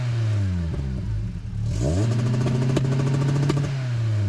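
Volkswagen Golf Mk2 GTI 8V four-cylinder engine revved against an aftermarket rev limiter: the engine note is falling back at the start, sweeps up again about two seconds in, and is held at the cut with rapid crackling pops as the limiter cuts the ignition, then drops back near the end.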